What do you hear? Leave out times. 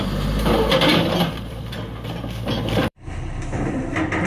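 Komatsu D155A crawler bulldozer's diesel engine running as the machine crawls off the lowboy trailer, its steel tracks clanking and grinding over the ramps.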